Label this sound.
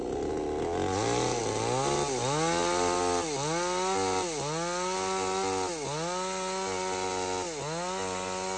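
engine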